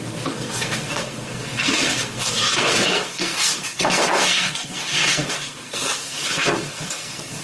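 A few quiet rustles and soft knocks of papers being handled on a table, about five in all, the loudest about four seconds in.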